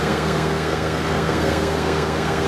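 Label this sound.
airplane engine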